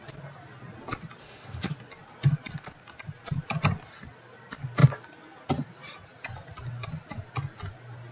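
Computer keyboard being typed on: irregular, sparse keystroke clicks, now and then in short runs, with a few sharper ones.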